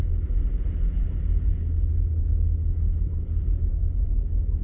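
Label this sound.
rumble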